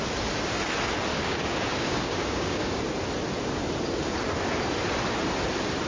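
Ocean waves breaking and washing ashore: a steady rushing surf, with one wave breaking louder about a second in.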